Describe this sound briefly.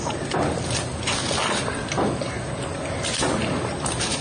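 Rambutan being peeled and eaten: a scatter of soft clicks and mouth smacks.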